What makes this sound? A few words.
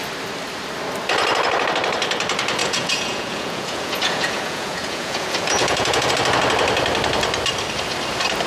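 hydraulic breaker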